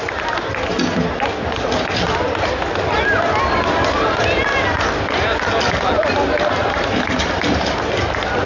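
Audience clapping in scattered, uneven claps, with crowd chatter underneath.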